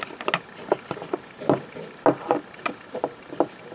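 Light, irregular clicks and taps of small plastic toy pieces being handled and set down on a desk.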